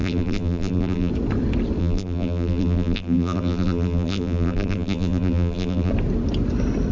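Steady low rumble of an idling car heard inside the cabin, with scattered light clicks and scrapes of plastic spoons in cups of soft-serve ice cream. A short hummed voice sound comes about three and a half seconds in.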